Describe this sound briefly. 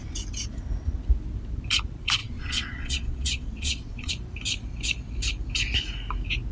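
Brush-tip marker rubbing over paper as colours are blended.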